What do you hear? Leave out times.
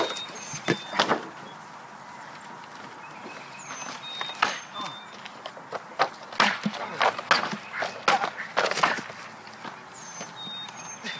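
Cardboard boxes being struck and crushed: scattered knocks and slaps.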